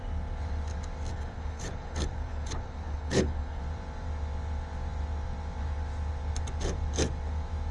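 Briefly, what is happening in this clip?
Utility knife with a fresh blade cutting through two overlapping layers of carpet-style headliner: a few short cutting strokes in two clusters.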